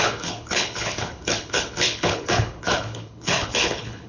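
A deck of After Tarot cards being shuffled by hand, the cards clicking against each other in quick, uneven strokes, about four a second.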